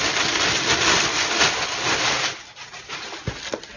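Clear plastic packaging bag crinkling and rustling as it is handled and pulled open, dying down about two and a half seconds in.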